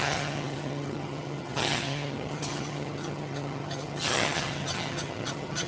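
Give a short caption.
Butcher's cleaver working through a lamb rib section on a plastic cutting board: several long scraping strokes of the blade through meat and bone.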